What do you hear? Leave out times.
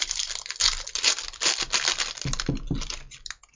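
A trading card pack's wrapper crinkling and tearing as the pack is ripped open, with cards being handled.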